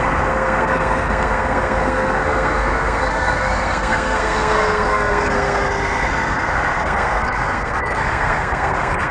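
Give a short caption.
Steady rush of air over a camera riding on a radio-controlled model airplane in low, fast flight, with faint thin tones that come and go.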